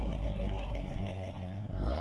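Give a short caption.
A car engine held at steady revs.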